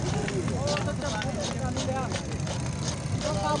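A hand saw cutting through a cow's horn in short, quick repeated strokes, over many people talking and a steady low rumble.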